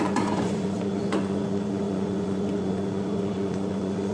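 A few light clicks of plastic toy figures being handled in the first half second, and one more about one and a half seconds in, over a faint steady hum.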